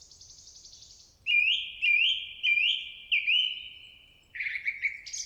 Sound effects > Animals
Beautiful birdsong 5
ambience, atmosphere, background, birds, birdsong, calm, environmental, European-forest, field-recording, forest, natural, nature, outdoor, peaceful, Poland, rural, singing, soundscape, wild